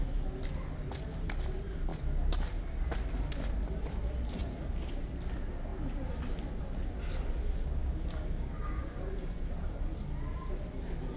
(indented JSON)
{
  "title": "Reszel, Poland, street ambience",
  "date": "2014-08-12 13:15:00",
  "description": "little street just before The Gothic St Peter's Church",
  "latitude": "54.05",
  "longitude": "21.15",
  "altitude": "119",
  "timezone": "Europe/Warsaw"
}